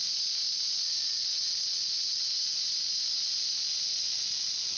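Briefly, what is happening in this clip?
Panasonic welding robot arc welding with its wire-fed torch.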